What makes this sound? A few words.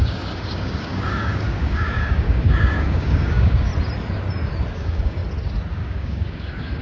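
crow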